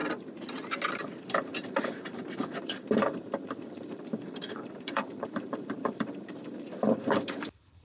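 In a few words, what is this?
metal parts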